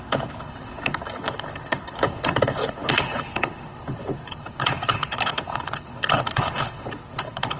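Plastic wiring connectors being handled and pushed into the door panel's switches: scattered sharp plastic clicks and rattles, the loudest about six and a half seconds in.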